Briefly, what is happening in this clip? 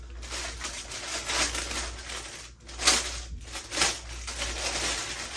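Packaging rustling and crinkling as items are handled and pulled out.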